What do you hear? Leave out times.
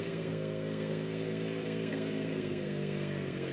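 Small Soviet two-stroke motorcycle engine revving unevenly under load as the bike labours through deep mud, its pitch wandering up and down.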